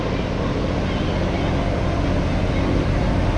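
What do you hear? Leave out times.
Steady outdoor background rumble, the mixed noise of the surroundings, fading up gradually.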